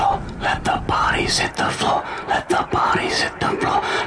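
A person whispering in short phrases, quietly.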